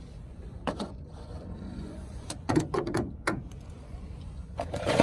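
A small toy car clattering on a hard plastic slide: a few scattered clicks and knocks, then a short rush of noise near the end.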